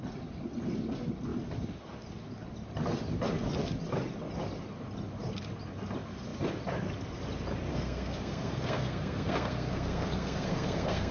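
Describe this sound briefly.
KTM-5 (71-605) tram passing close on worn, uneven track: wheels rumbling and knocking over the rails.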